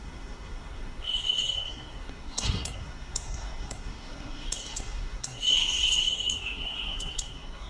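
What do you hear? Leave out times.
Scattered single computer mouse clicks, a dozen or so spread unevenly.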